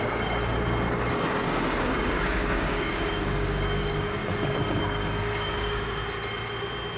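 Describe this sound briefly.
Level-crossing bells ringing in rapid, even strokes while the crossing is closed.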